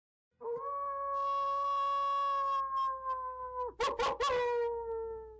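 A long, loud howl held on one steady pitch for about three seconds. About four seconds in it breaks into a brief choppy sound, then a second howl follows, sinking slightly in pitch before it cuts off.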